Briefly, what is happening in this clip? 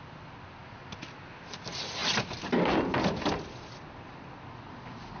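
A thin plywood sheet handled in a metal dumpster: a scrape builds up.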